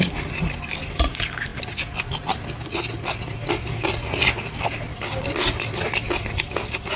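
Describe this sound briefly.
Eating by hand from a steel plate: irregular small clicks and scrapes of fingers picking up thin fried noodles, mixed with chewing, over a steady low hum.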